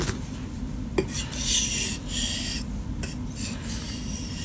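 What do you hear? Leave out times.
Survival knife blade being stroked back and forth across a wet whetstone.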